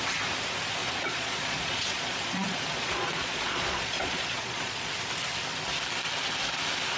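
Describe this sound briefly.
Steak sizzling on an electric tabletop grill.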